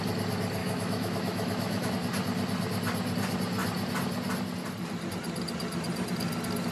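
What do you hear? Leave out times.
Metal lathe running under load, its tool cutting a large steel excavator bucket pin: a steady machine hum with the hiss of the cut.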